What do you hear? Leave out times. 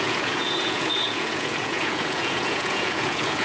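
Steady frying noise of chicken pieces cooking in an iron karahi over a gas burner.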